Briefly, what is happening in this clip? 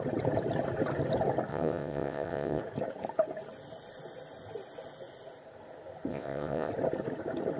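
Scuba diver breathing through a regulator, heard through a camera's underwater housing: a high hiss on each inhalation alternating with a louder, longer rush of exhaled bubbles, about five breaths in a steady rhythm.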